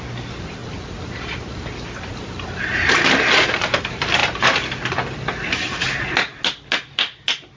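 A paper takeout bag rustles and crackles as it is lifted and set aside. Near the end come five sharp clicks in quick succession, the loudest sounds here.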